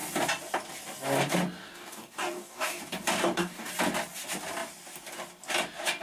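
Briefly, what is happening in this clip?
A white plastic fan trim ring being pushed and worked up into a wooden ceiling opening.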